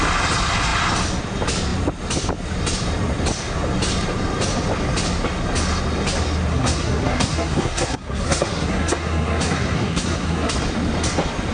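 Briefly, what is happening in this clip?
Steam-hauled train carriage running at speed, with a steady rhythm of wheel clicks over the rail joints and a constant rumble.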